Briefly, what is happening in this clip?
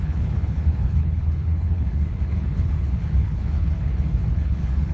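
Boeing 777-300ER's GE90-115B engines spooling up to takeoff thrust, heard from inside the cabin.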